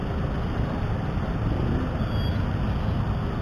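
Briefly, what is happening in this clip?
Keeway CR152 motorcycle's single-cylinder engine running in traffic under a steady wind rumble on the helmet microphone.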